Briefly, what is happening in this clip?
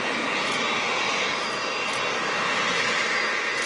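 Business jet's turbofan engines running as the jet taxis past: a steady rush of jet noise with a thin, high whine held on top.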